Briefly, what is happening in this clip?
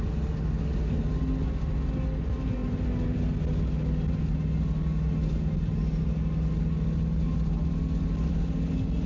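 A car being driven: a steady engine drone with road noise.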